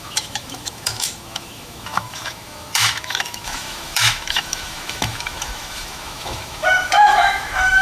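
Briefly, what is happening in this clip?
Aluminium chassis rails and loose rivets clicking and knocking against each other and the wooden plank as the frame pieces are handled and fitted together, in scattered sharp strikes.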